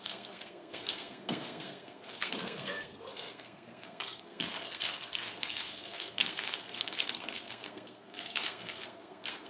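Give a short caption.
Ragdoll kittens playing with a small toy ball on a string, making irregular light clicks and taps.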